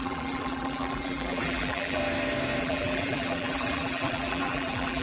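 Hurco CNC machining center running, a steady mechanical whir with several steady tones. About one and a half seconds in it gets slightly louder and a high whine joins.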